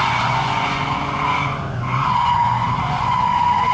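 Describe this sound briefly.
Nissan Sil80 drifting: tyres squealing in long, wavering screeches that break off briefly a few times, over the engine revving up and down.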